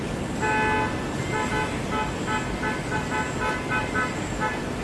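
A horn sounds one short held note about half a second in, then a quick run of short toots at about four a second, over a steady background hum.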